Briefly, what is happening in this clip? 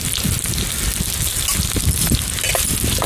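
Sliced onions and slit green chillies sizzling in oil in a metal kadai, with a metal spoon clicking and scraping against the pan as they are stirred in the latter part.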